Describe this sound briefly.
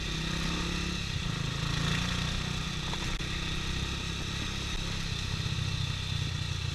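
Bajaj Pulsar 200 DTSI's single-cylinder engine running under the rider in city traffic, heard through an action camera's waterproof case.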